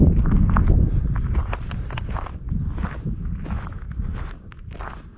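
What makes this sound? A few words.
footsteps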